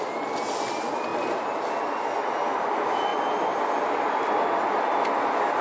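Cabin noise of a Volkswagen Golf Blue e-Motion electric car driving: steady road and tyre noise with a faint high whine from the electric motor, rising slowly in pitch and growing a little louder as the car gathers speed.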